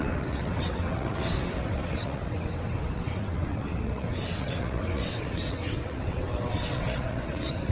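Resistance units of a SURGE 360 training platform rasping and swishing as its two poles are pushed and pulled back and forth, repeating about twice a second over a steady low hum, with one sharp knock near the end.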